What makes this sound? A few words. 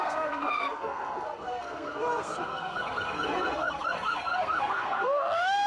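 police siren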